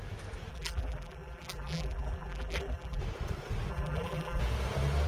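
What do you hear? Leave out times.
Land Rover Series 3 heard from inside the cab on the move, its engine and freshly rebuilt gearbox running with a steady low rumble and a faint whine that rises and falls. Several sharp clicks or rattles come through at irregular moments.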